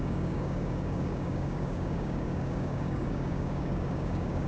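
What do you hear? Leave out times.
Steady drone of the JMB VL3 Evolution's engine and propeller in flight, heard inside the cockpit, with a strong low hum.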